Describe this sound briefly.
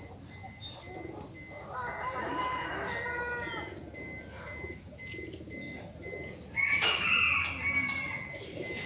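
A flock of pigeons on a corrugated metal roof: bursts of wing flapping and sharp clicks.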